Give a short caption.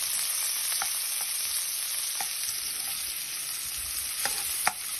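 Diced red onion and ginger sizzling in hot oil in a pan, with a spatula clicking and scraping against the pan as it is stirred.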